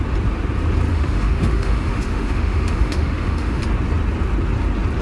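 Fishing boat's engine running steadily with a deep rumble, under a constant hiss of wind and water, with a few sharp ticks scattered through it.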